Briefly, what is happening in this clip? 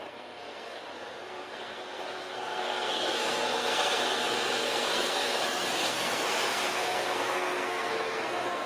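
A Class 66 diesel freight locomotive.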